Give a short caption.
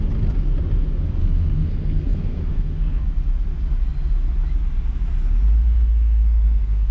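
Low, steady rumble of a car's engine and tyres heard from inside the cabin while driving in city traffic, swelling and easing slightly as it goes.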